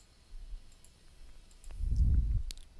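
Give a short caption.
Soft breaths close to the microphone.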